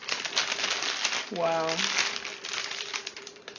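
Clear plastic bouquet wrapping crinkling and crackling as the wrapped flowers are handled and turned, in quick irregular crackles, with a short spoken "Wow" about halfway through.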